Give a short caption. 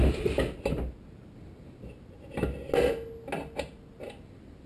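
Irregular metal clinks and knocks of a crankshaft and connecting rod being handled and worked into a Tecumseh HSK70 engine block.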